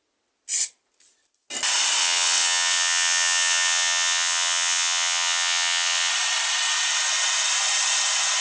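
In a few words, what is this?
spray can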